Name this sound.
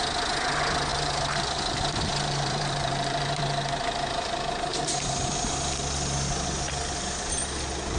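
bus engine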